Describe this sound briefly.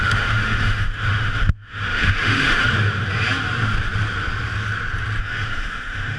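Racing snowmobile engine at high throttle, its pitch rising and falling again and again as the throttle is worked, with wind and track noise on the microphone.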